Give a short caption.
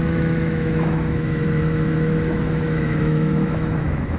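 2020 Lynx Boondocker snowmobile's two-stroke engine revving up and down as the sled rides through snow, its pitch rising and falling with the throttle.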